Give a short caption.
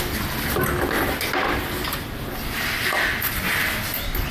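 Scattered plastic clicks and knocks from a power strip and its plug being handled.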